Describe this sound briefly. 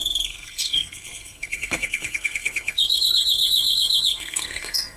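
Small songbirds chirping, with scattered short whistled calls and chirps.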